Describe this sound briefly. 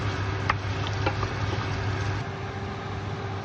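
Raw diced chicken tipped into a stainless steel pot of softened onions and stirred with a wooden spoon: light sizzling with scattered knocks of the spoon against the pot, over a steady hum.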